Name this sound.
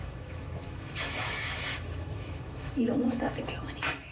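aerosol spray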